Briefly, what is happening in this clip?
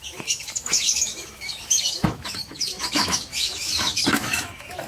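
Birds chirping busily and continuously, a high twittering chatter that starts a moment in. A few sharp knocks are heard over it.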